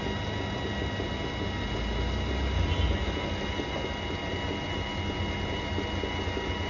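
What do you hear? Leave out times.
Brother computerized sewing machine running steadily, sewing a picot edge on folded fabric.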